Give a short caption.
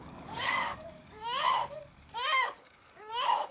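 A faint steady rumble.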